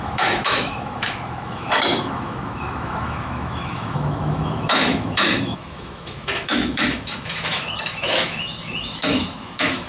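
Sonic click-type torque wrench being pulled on suspension bolts, giving a series of sharp, irregular clicks and clacks. Each firm click signals the set torque has been reached.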